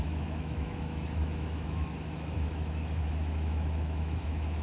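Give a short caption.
Passenger train coaches rolling past at speed: a steady low rumble of wheels on the rails.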